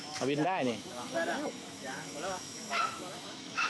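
A man speaking Thai in short phrases; no helicopter motor or rotor is running.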